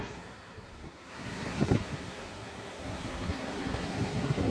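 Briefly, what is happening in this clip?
Sea surf washing onto a beach.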